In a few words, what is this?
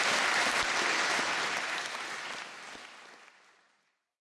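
applause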